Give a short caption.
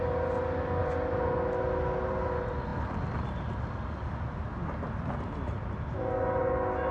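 Air horn of the lead CSX GE ES44AH diesel locomotive sounding a series of long and short chord blasts, the warning for the road crossings ahead. A low diesel rumble runs underneath.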